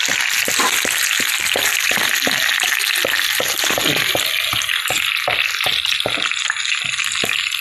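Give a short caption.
Hot oil sizzling and crackling steadily around whole field rats shallow-frying in a pan, with many small pops.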